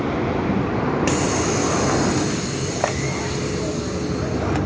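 A steady hiss of compressed air that starts suddenly about a second in and cuts off shortly before the end, with a single click partway through.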